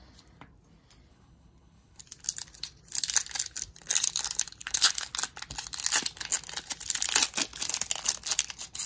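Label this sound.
foil wrapper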